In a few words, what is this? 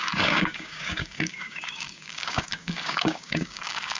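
food mixing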